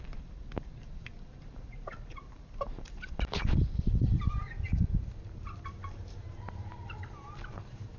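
Chickens clucking softly in short scattered calls. A few loud, low thuds come about three to four and a half seconds in.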